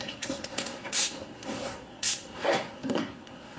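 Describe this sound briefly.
Irregular clicks, knocks and short rustles of handling: the camera being moved and hand tools handled against metal parts in the engine bay.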